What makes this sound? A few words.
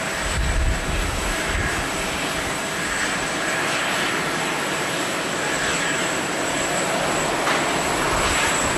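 jet airliner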